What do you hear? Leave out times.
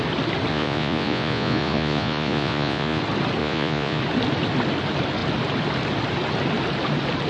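The Virgin River flowing, a steady, unbroken rush of running water.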